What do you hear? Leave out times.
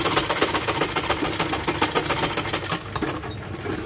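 Electric sewing machine, a black head driven by a belt from an add-on motor, stitching a seam.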